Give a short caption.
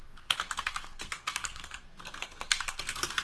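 Typing on a computer keyboard: quick runs of key clicks, with short pauses between them.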